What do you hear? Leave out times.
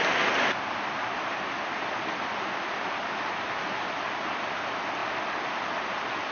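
Waterfall roaring: a steady, even rush of falling water.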